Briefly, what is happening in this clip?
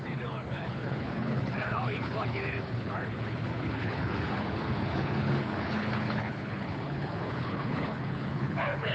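Race car engines running steadily as stock cars circle a dirt oval track.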